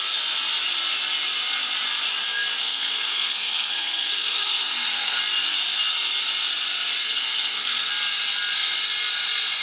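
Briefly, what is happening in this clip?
Electric circular saw running on a rail jig and cutting through melamine-faced particleboard.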